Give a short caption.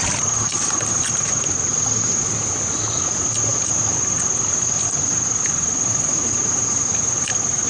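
Steady high-pitched drone of insects, with a fainter, lower steady tone beneath it over a light hiss.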